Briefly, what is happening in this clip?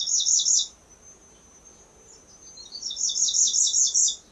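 Grey-breasted prinia (Prinia hodgsonii) singing.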